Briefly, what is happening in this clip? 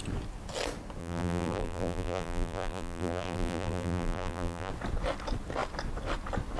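Close-miked eating: repeated crunchy bites and chewing, with sharp irregular crackles throughout.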